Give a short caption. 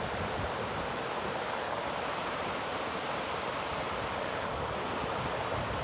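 Fast, muddy mountain river rushing steadily below, a continuous wash of water noise, with wind buffeting the microphone.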